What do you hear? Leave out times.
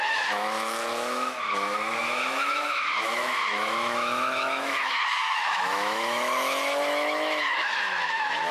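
A car sliding on spinning tyres.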